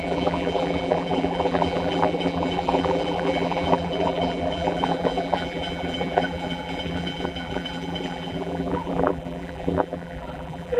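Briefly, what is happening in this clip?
Puffing Billy's narrow-gauge wooden carriages rolling over a level crossing with clickety-clack, while the crossing's warning bells ring in steady high tones.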